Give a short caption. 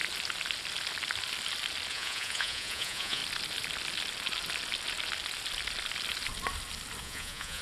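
Marinated quail pieces deep-frying in hot oil in a kadai, a loud, steady sizzle of bubbling oil.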